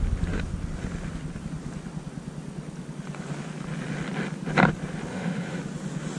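A small Thracian shemaya splashes once at the water's surface, sharp and short, about five seconds in as it is lifted out on a light line. Before that, low wind rumble on the microphone fades away, and faint rustles and ticks follow.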